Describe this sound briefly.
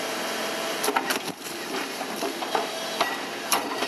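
Tracked excavator working.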